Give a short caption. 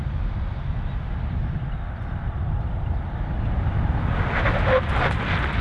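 Suzuki Grand Vitara SUV braking hard on asphalt from 60 km/h with ABS engaged, heard as a loud rumble of tyre, road and wind noise across several shots.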